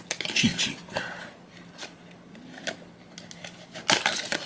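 Scissors snipping through the packaging card of a small plush toy: a run of short sharp cuts and clicks, the loudest cluster about four seconds in.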